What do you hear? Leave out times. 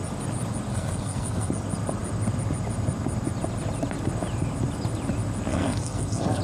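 Hoof falls of a barefoot Tennessee Walking Horse mare walking under saddle over grass and soft dirt: faint, irregular knocks and thuds. Insects chirp steadily in the background.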